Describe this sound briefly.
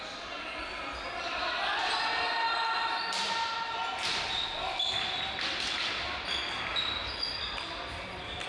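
Indoor hockey game sounds echoing in a large sports hall: sharp clacks of sticks striking the ball and the ball hitting the side boards, players' shoes squeaking on the hall floor, and players calling out.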